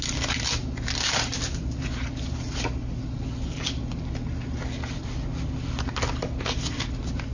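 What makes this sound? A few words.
booster pack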